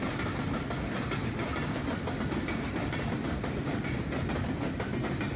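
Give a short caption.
Container freight train wagons rolling past close by, a steady loud noise of steel wheels running on the rails.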